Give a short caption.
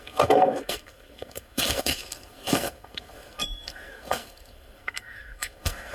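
Irregular metallic clicks, clinks and scrapes as the Honda Dio scooter's variator face is worked onto the crankshaft by hand with the drive belt in place, with a few louder clanks.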